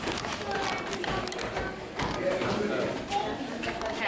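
Indistinct voices and chatter of people in a large indoor hall, with a few light clicks.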